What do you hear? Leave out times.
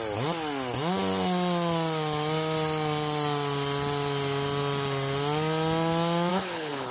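Stihl 044 chainsaw with a dual-port muffler, freshly rebuilt and fitted with a new skip-tooth chisel chain, cutting through a log. The engine holds a steady pitch under load in each of four or so cuts and revs up each time the bar comes free.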